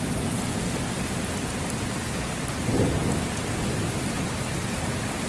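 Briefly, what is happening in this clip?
Heavy rain pouring steadily.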